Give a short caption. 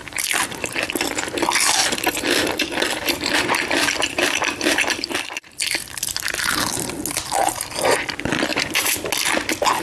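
Close-miked chewing and crunching of breakfast food, taken in as syrup-soaked pancakes.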